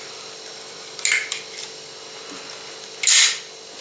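Plastic clicks from a Schrade headlamp's housing being worked closed by hand: a light click about a second in, then a louder, sharper snap a little after three seconds.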